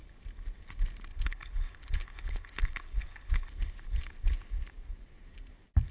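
Running footsteps on a concrete floor, about two to three heavy thuds a second, with gear and the body-worn GoPro camera clicking and rattling as they jostle. The sound cuts out for an instant near the end.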